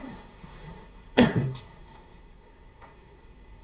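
A single short cough about one and a half seconds in, with a faint steady hum in the room.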